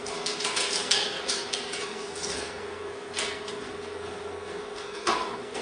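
A steady mechanical hum with scattered light clicks and clatter, and one sharper, louder knock near the end.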